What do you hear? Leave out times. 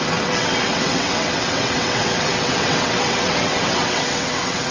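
CNC wood router machining the edge of a wooden workpiece with an angled-head spindle: a steady whirring machine noise with a constant hum.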